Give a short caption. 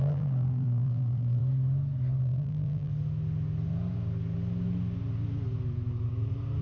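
Jeep Wrangler 4x4's engine running at low revs as it crawls over a forest slope, its pitch rising and falling a little.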